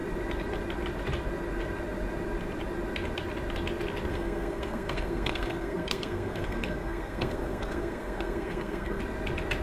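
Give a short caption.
Typing on a computer keyboard.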